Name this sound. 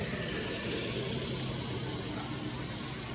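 vehicle engine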